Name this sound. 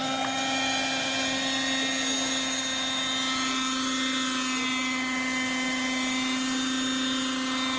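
model helicopter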